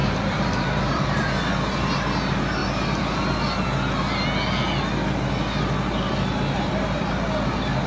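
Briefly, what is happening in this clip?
Steady, unchanging drone of a fire engine's motor and pump running to supply a charged hose line, with the hiss of the water stream spraying.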